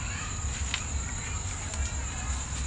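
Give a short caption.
Steady high-pitched insect drone over a low background rumble.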